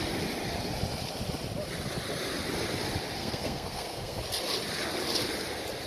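Small waves breaking and washing up a shingle beach, with wind rumbling on the microphone.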